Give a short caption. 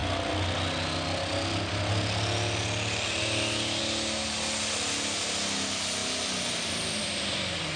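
V8 Perkins diesel of a Super Stock pulling tractor running at full throttle on a pull.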